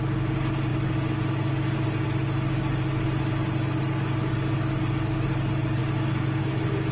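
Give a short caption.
Diesel engines of a Case IH 1660 Axial-Flow combine and the tractor beside it running at a steady, constant speed while the combine's unloading auger pours shelled corn into a grain wagon.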